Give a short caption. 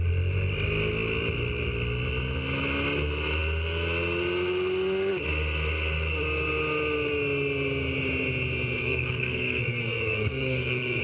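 Single-cylinder four-stroke engine of a YCF 125cc pit bike at racing pace, heard from onboard.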